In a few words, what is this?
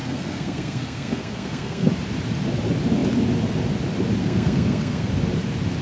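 thunder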